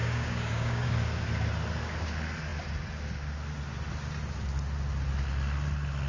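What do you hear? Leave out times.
Four-wheel-drive vehicle engines running under load off-road.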